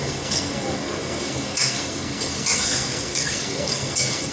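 Metal cooking utensils clinking against a steel bowl and a frying pan as shelled peas are added to frying vegetables: four sharp clinks roughly a second apart over a steady low hum.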